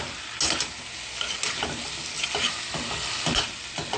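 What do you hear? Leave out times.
A metal spoon stirs chicken pieces through a thick masala in a stainless steel pot, knocking against the pot's sides and bottom again and again over a steady sizzle of frying.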